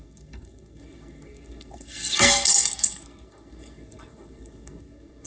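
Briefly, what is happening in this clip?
Dry lentils poured from a bowl into the stainless steel inner pot of an Instant Pot, rattling and hissing against the metal in short pours.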